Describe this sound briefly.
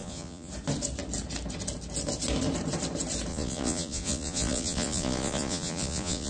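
A toothbrush scrubbing caked-on grime off a stainless-steel gas stovetop around the burner: rapid back-and-forth rubbing strokes, broken by a few short pauses. There are several louder knocks.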